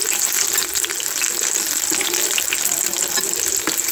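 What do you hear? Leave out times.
Battered mushroom chops deep-frying in hot oil: a steady, dense sizzle full of fine crackles.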